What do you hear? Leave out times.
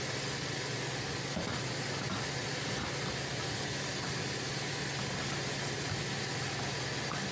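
Chicken gizzards deep-frying in hot grease in a saucepan: a steady, dense sizzle of bubbling oil over a steady low hum.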